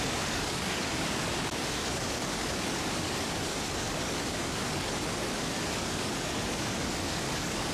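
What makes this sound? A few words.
waterfall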